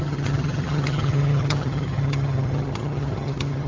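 A motorbike engine running as it rides past, loudest in the first half and fading after about three seconds.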